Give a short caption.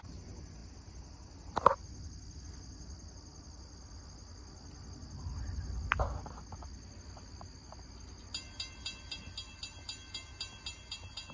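Insects trilling steadily in trackside weeds, with a couple of sharp clicks.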